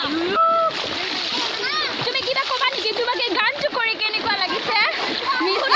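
Splashing in shallow muddy paddy-field water under a continuous wash of noise, with many short excited shouts and calls from children and young people over it.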